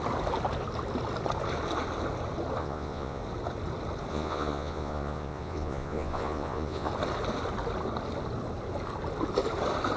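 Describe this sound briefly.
Sea water lapping and washing against breakwater rocks.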